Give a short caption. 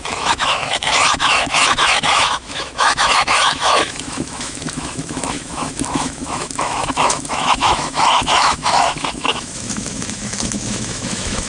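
Kitchen knife cutting bacon and mushrooms on a wooden board.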